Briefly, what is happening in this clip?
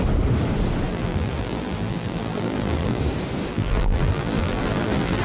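Sea surf washing in, with wind gusting on the microphone.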